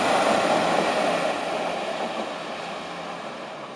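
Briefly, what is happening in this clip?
Siemens Desiro Classic (DB Class 642) diesel multiple unit, two sets coupled, rolling past close by.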